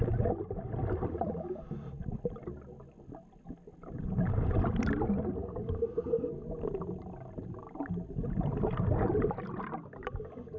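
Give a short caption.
Scuba diver breathing through a regulator underwater.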